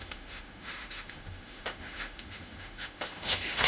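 Felt-tip pen scratching on paper in short strokes while drawing and lettering a circuit diagram, with a quicker run of strokes near the end.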